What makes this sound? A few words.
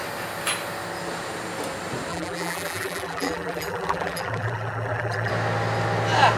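engine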